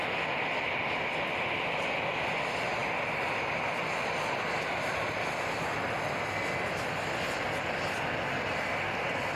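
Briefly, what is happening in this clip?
Airbus A320's twin jet engines at takeoff thrust during the takeoff roll, a steady, loud engine noise.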